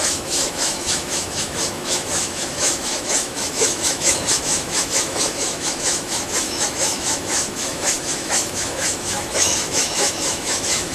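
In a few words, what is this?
paintbrush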